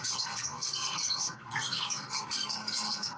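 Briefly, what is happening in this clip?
Masked lovebirds chirping continuously: many short, high chirps in quick succession.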